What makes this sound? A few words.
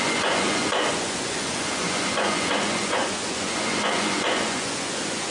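Pilates reformer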